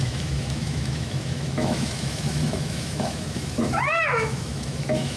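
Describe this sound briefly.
Chopped onions frying in hot oil in a non-stick kadai: a steady sizzle with light scrapes of a spatula stirring them.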